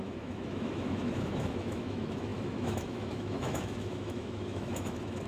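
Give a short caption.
Hino 500 truck's diesel engine running, heard from inside the cab on a rough dirt road, with scattered knocks and rattles from the cab over bumps.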